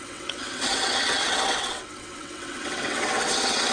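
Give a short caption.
A gouge cutting a spinning yew blank on a wood lathe, shaping the neck of a small vase.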